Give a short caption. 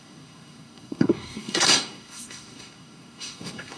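Small engine parts handled on a wooden workbench.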